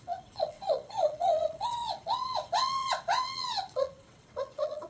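A 26-day-old White Swiss Shepherd puppy whining: a run of about nine short cries, each rising then falling in pitch, growing louder until they stop about four seconds in, followed by a few softer whimpers.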